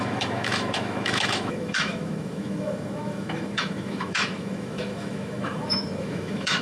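Scattered sharp clicks and knocks at uneven intervals, over a steady low hum: a person crawling inside a jet fighter's air intake duct, body and knees knocking against the duct walls.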